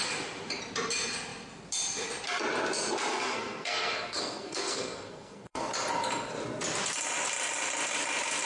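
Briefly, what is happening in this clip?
Irregular knocks, taps and scraping as parts are worked by hand into the metal side guide rail of a PVC high-speed roller door.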